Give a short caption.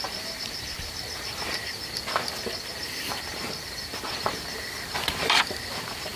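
Crickets chirping in a steady high trill.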